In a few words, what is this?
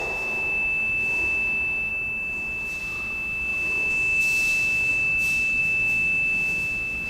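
tone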